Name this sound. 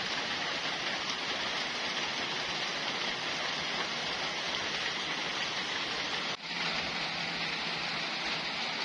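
rain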